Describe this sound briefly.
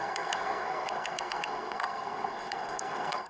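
Kitchen knife chopping an onion on a cutting board: a string of sharp, uneven knocks, some in quick runs of three to five.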